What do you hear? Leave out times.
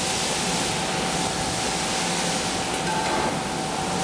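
Steady industrial machinery noise from an aluminum cookware production line: a continuous hiss and hum with a steady whine, and a few faint clicks and knocks now and then.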